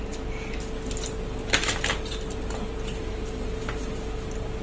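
Irregular small clicks and cracks of a steamed crab's shell being pulled apart and picked at by hand, with a cluster of louder cracks about two seconds in, over a steady low hum.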